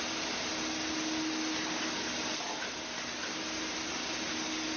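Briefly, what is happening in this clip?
Hightex S700 hot air welding machine running.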